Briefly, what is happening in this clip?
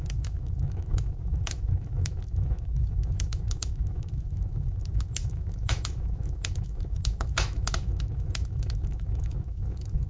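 Fire burning in a fireplace: a steady low rumble with frequent, irregular sharp crackles and pops.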